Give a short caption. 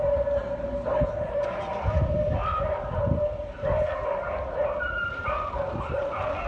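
A chorus of dogs, beagles in the breeding kennels, howling and barking together in long, overlapping held howls.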